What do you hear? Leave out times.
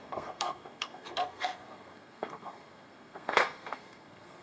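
Scattered metallic clicks and clinks of a tap wrench and thread tap being handled on and against a metal manifold block during hand tapping.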